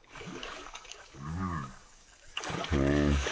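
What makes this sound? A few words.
fish splashing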